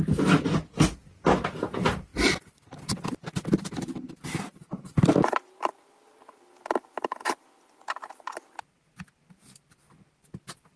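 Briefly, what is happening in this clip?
Irregular clicks, taps and light scrapes as a Makita GA5030R angle grinder is taken apart by hand, its housing and small parts handled and set down.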